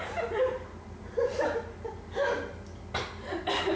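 Young women laughing and giggling in short bursts, about half a dozen times.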